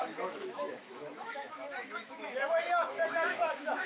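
Indistinct chatter of spectators' voices close by, softer at first and louder near the end.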